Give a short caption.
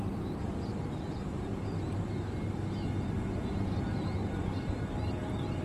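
Distant drone of the ATR 72-600's Pratt & Whitney PW127M turboprops at takeoff power, a steady hum with a few held tones that slowly shift in pitch as the aircraft rolls and lifts off. High-pitched chirping runs throughout.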